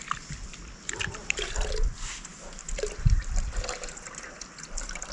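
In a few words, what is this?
water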